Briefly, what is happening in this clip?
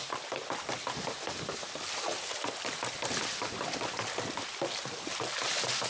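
Footsteps going down wooden stairs.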